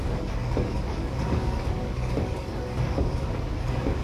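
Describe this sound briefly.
JCB backhoe loader's diesel engine running steadily under load as its backhoe bucket breaks down a brick-and-concrete wall, with repeated knocks and cracks of masonry coming apart.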